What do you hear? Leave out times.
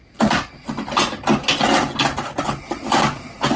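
Small tools and knife parts clicking, tapping and rattling as they are handled on a work surface.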